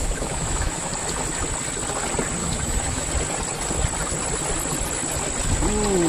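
Water running steadily through a small muddy ditch, splashing over a low outlet. Near the end, a short tone falls in pitch.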